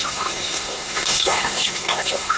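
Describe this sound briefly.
Bottle gourd pieces sizzling softly in a kadai.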